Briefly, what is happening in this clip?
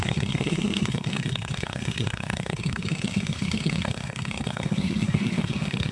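Yamaha Crypton motorcycle engine turned over with its spark plug out and grounded on the cylinder, sparking for a spark test after the ignition upgrade. The mechanical sound runs steadily with a fast even pulse, easing and picking up again a few times.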